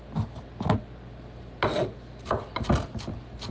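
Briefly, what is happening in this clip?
Kitchen knife chopping onion on a wooden cutting board, the blade knocking against the board.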